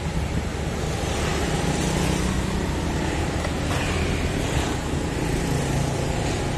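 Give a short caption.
Motorcycle engine running as the bike rides along a city street, in steady traffic with motor scooters passing close by several times.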